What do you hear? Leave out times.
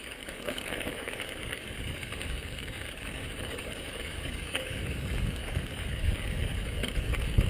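Mountain bike rolling down a rocky dirt trail, heard from a helmet camera.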